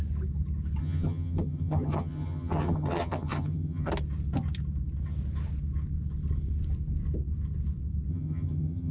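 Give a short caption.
Small two-stroke outboard motor running steadily, with scattered knocks and rattles on top.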